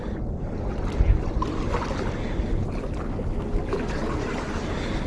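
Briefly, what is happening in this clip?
Wind buffeting the microphone over water washing against jetty rocks.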